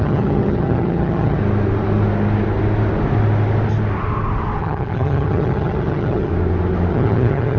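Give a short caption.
Scania 164L 580's 16-litre V8 diesel running through an open exhaust pipe as the truck drives along.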